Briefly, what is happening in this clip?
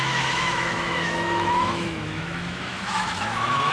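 Drift cars sliding through corners: engines revving up and down again and again, with tyres squealing and screeching.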